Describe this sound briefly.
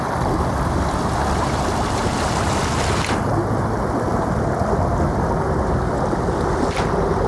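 Muddy floodwater rushing down a swollen wadi, a steady loud rush of turbulent water.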